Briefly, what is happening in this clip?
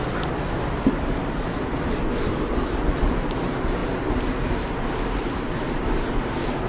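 Cloth duster rubbing across a chalkboard in repeated wiping strokes, erasing chalk writing.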